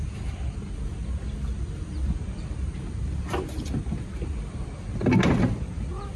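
Light knocks and then a louder thump, close to five and a half seconds in, as a Bengal cat climbs onto a blue plastic drum, over a steady low rumble.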